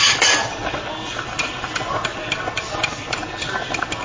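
A metal utensil clinking against cookware: a loud clatter at the start, then light, regular ticks about three or four a second, as in stirring or beating.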